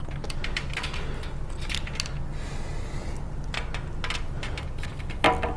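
Handling noise: a thin cable being pulled out and handled, with scattered light clicks and a brief rustle near the middle. The cable is then dropped in a loose pile on the tabletop.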